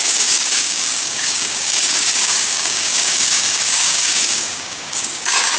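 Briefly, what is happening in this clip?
Handling noises.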